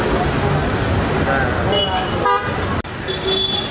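Car horns honking in busy street traffic: short honks about two seconds in, and a longer held honk near the end, over a steady street din and crowd chatter.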